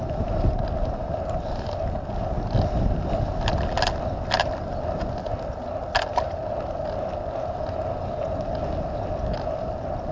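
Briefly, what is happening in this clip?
Trek Top Fuel 9.8 mountain bike rolling fast downhill on asphalt: a steady buzz from the moving bike with wind rumble on the microphone, and a few sharp clicks and rattles from bumps.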